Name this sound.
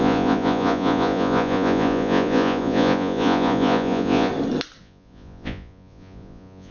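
butane torch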